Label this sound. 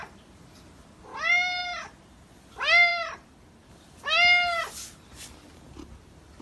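cat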